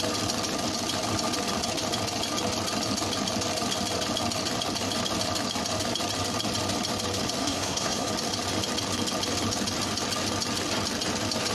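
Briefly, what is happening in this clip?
Commercial planetary mixer running steadily, its beater churning sponge cake batter in a steel bowl.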